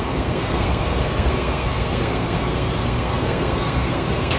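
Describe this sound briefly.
Hankyu Kobe Line train heard from inside the car beside the doors as it rolls in along the terminal platform: a steady low running rumble with a faint steady hum and a few light clicks.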